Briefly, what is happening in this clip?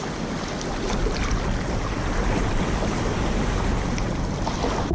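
Wind buffeting the microphone in uneven gusts.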